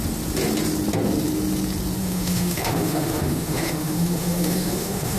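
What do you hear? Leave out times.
Acorn squash and onion pieces sizzling in a stainless steel grill basket while metal tongs turn them, clicking and scraping against the basket several times. A low steady hum sits underneath.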